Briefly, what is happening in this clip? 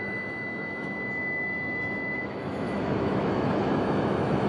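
E5 series Shinkansen standing at the platform with a steady running hum.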